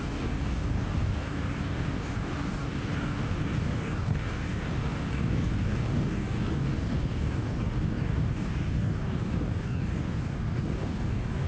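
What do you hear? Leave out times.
Steady rush of wind buffeting a motorcycle-mounted camera's microphone at road speed, with the Triumph Sprint ST1050's three-cylinder engine running evenly underneath.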